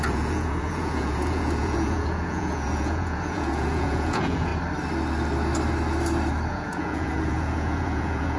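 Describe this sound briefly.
Heavy wrecker's diesel engine running steadily while it powers the boom and winch lifting a tipped-over excavator upright.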